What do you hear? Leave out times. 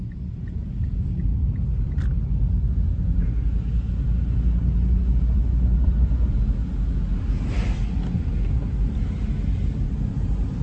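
Car interior road and engine noise while driving.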